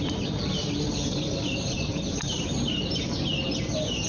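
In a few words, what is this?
bird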